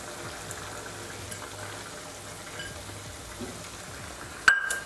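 Spiced rabodi gravy with fresh spring onions cooking in a kadhai over a gas flame, a steady sizzle and bubble. Near the end a single sharp metallic clink rings briefly.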